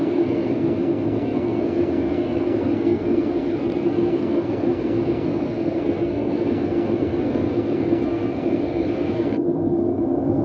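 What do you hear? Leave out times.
Gas-fired melting furnace burning, its burner giving a loud, steady rushing drone with a strong low hum.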